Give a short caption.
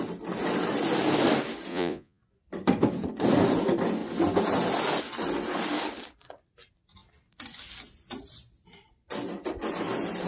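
A wide snow-pusher blade scraping across concrete and shoving loose gravel, the stones rattling and sliding.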